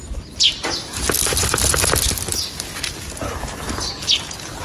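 Footsteps of leashed Akita dogs and their walker, with a quick run of sharp clicks and taps about one and a half seconds in.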